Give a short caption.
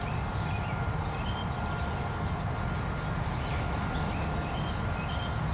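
A yellow-bellied sapsucker tapping lightly and irregularly at tree bark while it works its sap wells. Under it runs a steady low outdoor rumble, with many short, high bird chirps scattered throughout.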